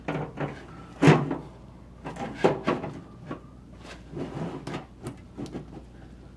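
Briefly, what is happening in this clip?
Scattered handling noises, light clicks, knocks and rustles, as the top cover of a hybrid heat-pump water heater is worked back into place by hand.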